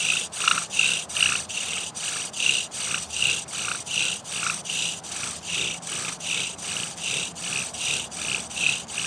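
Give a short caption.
Pine bow drill being worked: the bow sawn back and forth spins the spindle in the hearth board, giving a squeaky rubbing squeal on every stroke.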